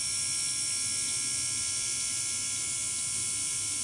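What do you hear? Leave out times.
Ultrasonic transducer system running in a water tank: a steady electrical hum and hiss with several faint high whining tones held throughout.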